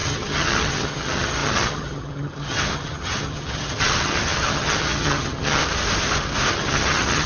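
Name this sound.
rain on car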